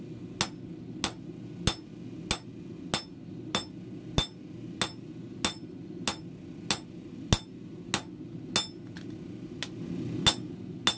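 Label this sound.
hammer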